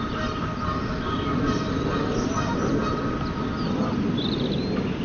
Hope Valley, UK - Ladybower-Geese
On a wooded headland at the northern end of the reservoir. Sunny spring day.
England, United Kingdom